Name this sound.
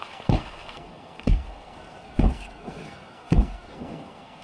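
hand tamper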